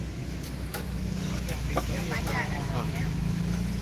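An engine running steadily with a low, even drone, with people talking in the background and two short knocks about one and two seconds in.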